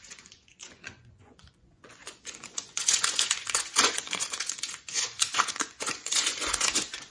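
Foil wrapper of a 2022-23 Optic basketball trading-card pack crinkling and tearing as it is ripped open by hand, a dense run of crackles starting about one and a half seconds in after faint handling sounds.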